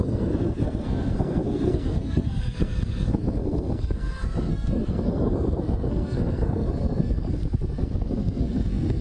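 Engine of a small propeller aircraft droning overhead, its pitch bending up and down as it flies around, under a loud steady low rumble.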